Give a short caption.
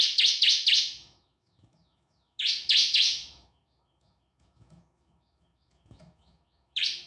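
Bar-winged prinia (ciblek) singing.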